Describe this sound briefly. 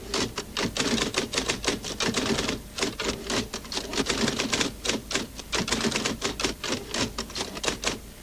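Rapid typewriter typing.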